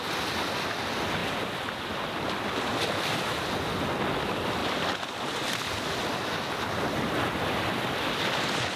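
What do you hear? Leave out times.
Ocean waves washing onto a sandy shore.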